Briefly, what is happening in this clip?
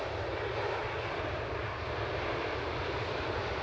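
Jet airliner engines on the runway.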